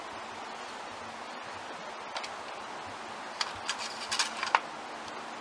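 Light clicks and taps from the engine-oil dipstick being worked in its metal tube, a run of them about three and a half seconds in and one more near the end, over a steady background hiss.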